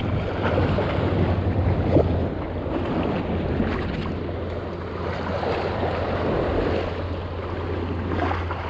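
Small surf washing over a shallow sandy beach, the water noise swelling and easing, with a steady rumble of wind on the microphone.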